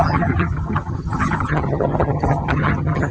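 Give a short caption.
Wind buffeting the microphone in a steady low rumble, with voices in the background.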